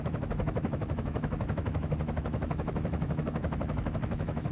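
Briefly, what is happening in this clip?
Helicopter running steadily: a rapid chop from the rotor blades over a low, even drone, with a faint high whine.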